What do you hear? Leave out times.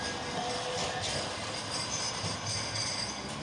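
Bombardier M5000 tram's steel wheels squealing on curved street track as it passes close by.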